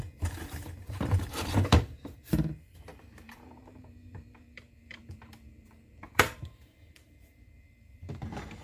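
Stainless inner pot of a Cuckoo IH pressure rice cooker set down into the cooker body with a clatter of knocks and scraping, then the lid brought down and shut with one sharp click, followed by a few more handling knocks near the end.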